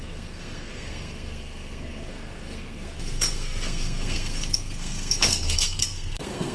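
Indian Railways passenger coach starting to move, heard at its open doorway: a steady low rumble that grows heavier about three seconds in. Over it come a run of sharp metallic clinks and clanks from the door's metal fittings. About six seconds in the sound changes abruptly to a louder, rougher running noise of the moving train.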